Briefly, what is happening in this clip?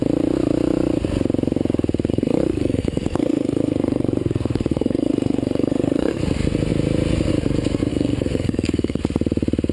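Husqvarna TE511 enduro dirt bike's single-cylinder four-stroke engine running under load, the revs rising and falling repeatedly with the throttle.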